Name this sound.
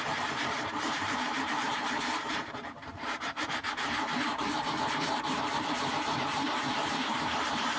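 cloth rubbing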